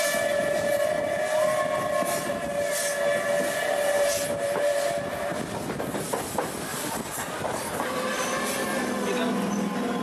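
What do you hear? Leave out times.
Steam whistle of a WP-class steam locomotive sounding two long, steady, two-toned blasts.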